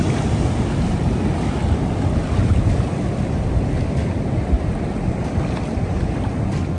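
Ocean surf breaking on rocks and washing across a flat rock shelf, mixed with wind buffeting the microphone: a steady rushing noise.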